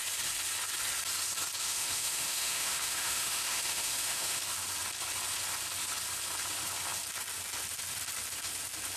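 Steak sizzling and crackling in hot oil in a small cast-iron skillet, slowly dying down.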